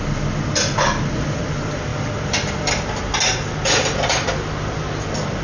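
Kitchenware clinking and clattering as ceramic bowls and steel pots are handled: a string of sharp, separate knocks over a steady low hum.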